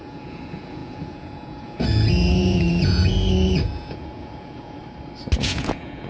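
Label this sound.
CNC stepper motor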